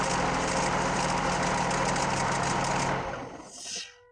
Recorded with ZOOM H1. Turning of the engine of Nissan Note, 1,4.